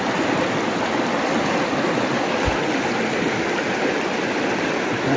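Shallow river water running over rocks, a steady rushing, with a brief low bump about two and a half seconds in.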